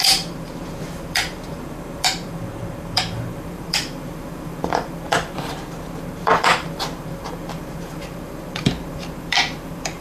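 Small parts of a YC Onion Energy Tube LED light clicking against its end cap as they are handled and fitted on. The clicks are sharp and irregularly spaced, about a dozen in all. The loudest comes near the start, and a quick double click follows about six seconds in.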